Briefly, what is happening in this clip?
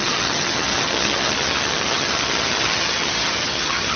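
Staged flash flood on a theme-park tram ride: a huge volume of water pouring down the canyon set and over the tram in one steady, loud rush.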